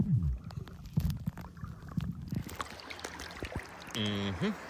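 Muffled underwater sloshing and knocking of seawater against a phone's microphone held below the surface. About two and a half seconds in, the phone comes up out of the water, and the sound changes to an even open-air hiss of wind and lapping water. Near the end there is a brief pitched tone lasting about half a second.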